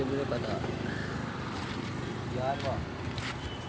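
A steady low mechanical hum, like a running motor or traffic, with a brief faint voice at the start and another about two and a half seconds in.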